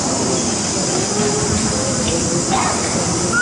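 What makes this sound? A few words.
monkey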